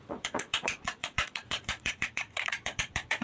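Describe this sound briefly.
Combination pliers working the thin sheet metal of a galvanized light-steel hollow section: scattered metallic clicks and scrapes.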